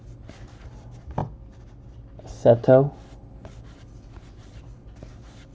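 Stack of trading cards being thumbed through by hand, each card sliding and rubbing off the next in soft scraping strokes, with a sharper click about one and a half seconds in. A short vocal sound cuts in just before the halfway point.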